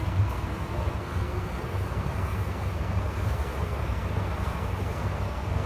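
MTR M-Train electric multiple unit heard from inside the carriage, pulling out of a station: a steady, loud rumble of wheels and running gear on the track.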